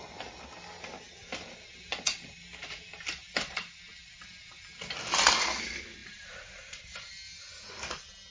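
Battery-powered Brio toy locomotive running on wooden track: scattered clicks and knocks from its wheels over the track joints and bridge pieces, with a louder half-second rush of noise about five seconds in.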